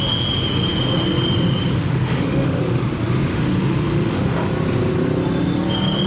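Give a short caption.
Road traffic at a railway level crossing: motorcycle and truck engines running and pulling away over the tracks.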